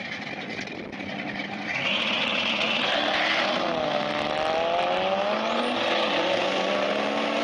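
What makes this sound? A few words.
race car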